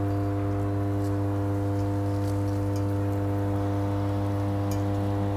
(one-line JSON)
{"title": "Sint-Jans-Molenbeek, Belgium - Beside the electricity substation", "date": "2016-01-29 15:24:00", "description": "Neighborhood hum with traffic and a few dead leaves blowing in the wind. An almost unnoticed sound.", "latitude": "50.85", "longitude": "4.32", "altitude": "34", "timezone": "Europe/Brussels"}